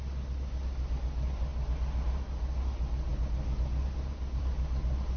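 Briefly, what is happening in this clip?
Steady low rumble of a car driving, engine and road noise.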